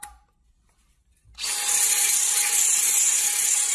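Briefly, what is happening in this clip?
Cordless drill spinning a homemade cleaning attachment against the metal ring seat, a harsh scraping whir in two long runs with a brief pause between, scouring out debris so a hub-centric ring will seat. A couple of light clicks come just before it starts.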